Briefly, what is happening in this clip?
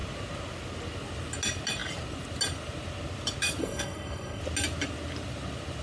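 Metal fork and spoon clinking against dishes while eating.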